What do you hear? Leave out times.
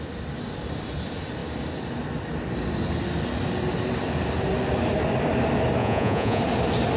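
N700-series Shinkansen train pulling out and accelerating past along the platform.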